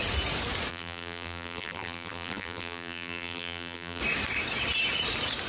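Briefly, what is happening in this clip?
Insects buzzing and chirping over a steady outdoor hiss.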